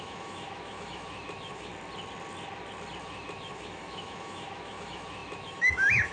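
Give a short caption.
Birds singing.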